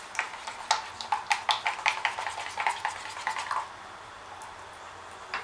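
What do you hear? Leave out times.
Acrylic pour paint being stirred in a plastic cup: a stick clicking and scraping against the cup's sides in quick, irregular taps.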